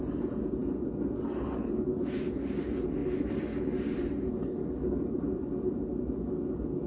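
Pencil drawing lines on paper along a steel ruler: several short scratchy strokes in the first half, over a steady low background hum.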